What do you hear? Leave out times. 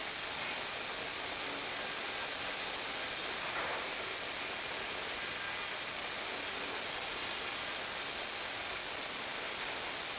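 Large band sawmill running steadily: a loud, even machinery hiss with a steady high whine over it and no pauses.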